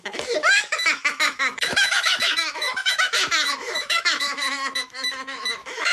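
A man's voice making rapid, high-pitched squawking and squealing noises, with no words.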